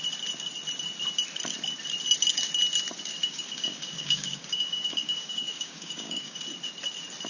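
Brush and dry undergrowth crackling and rustling in many small, irregular clicks as hunters and beagles push through cover to flush a rabbit. Under it runs a steady, high-pitched whine.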